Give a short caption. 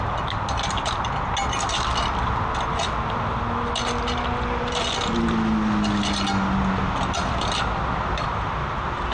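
A long-handled rake scraping and clattering through stones, silt and debris in a shallow brook, raking out a channel for the water.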